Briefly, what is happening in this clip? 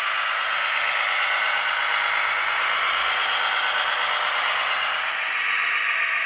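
Radio-controlled Mercedes-Benz 8x4 concrete mixer truck model driving: a steady mechanical running sound with some rattle, and a few soft low thumps.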